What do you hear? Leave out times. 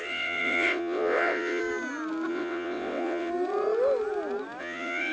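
A chorus of spotted hyenas calling over one another without a break: wavering, sliding calls.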